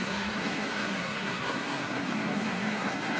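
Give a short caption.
Union Pacific manifest freight train of covered hoppers, tank cars and autoracks rolling steadily past, the cars clattering over the rails with a thin, steady wheel squeal.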